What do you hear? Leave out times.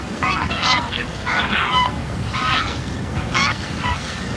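A flock of geese honking in flight, many short calls in quick succession.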